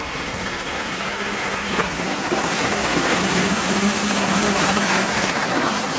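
Steam locomotive hauling a passenger train passing close by, its running noise growing louder to a peak about three and a half to four and a half seconds in, then the coaches rolling past.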